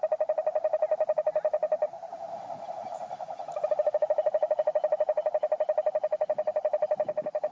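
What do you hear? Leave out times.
Toads calling in chorus.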